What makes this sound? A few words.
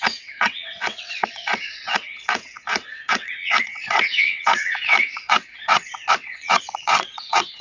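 knife chopping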